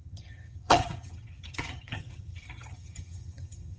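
A sharp click about a second in, then a few softer clicks and taps, from handling a hair flat iron while sectioning and straightening hair. A low steady room hum lies underneath.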